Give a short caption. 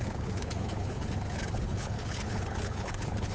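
Cessna 172's piston engine idling steadily, heard inside the cabin as the plane rolls out along the runway after touchdown.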